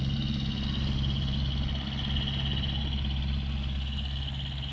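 Chairlift drive machinery running with a steady low hum and a thin, constant high whine.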